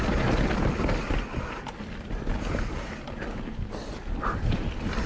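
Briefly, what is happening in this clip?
A mountain bike descending a wet, muddy dirt trail at speed: a steady rush of wind over the camera microphone mixed with the tyres rolling through the mud.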